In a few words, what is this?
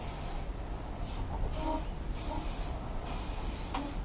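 spray can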